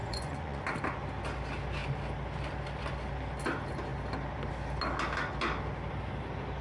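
Light metallic clinks and rattles of a fuel-tank lanyard chain and its hook knocking against a semi truck's fuel tank filler neck, scattered through, with a quick cluster about four and a half seconds in, over a steady low hum.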